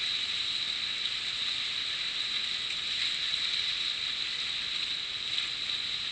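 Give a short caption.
Whitewater rapids rushing around a kayak, a steady loud hissing rush with almost no low rumble, broken by a few short splashes of paddle strokes.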